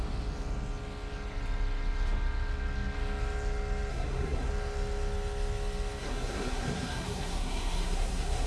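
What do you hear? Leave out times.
A loud, steady low rumble with several held tones over it, running unbroken.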